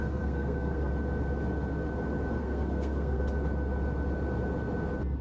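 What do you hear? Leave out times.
Cabin noise inside an Airbus A321 in flight: a steady, deep rumble of engines and airflow.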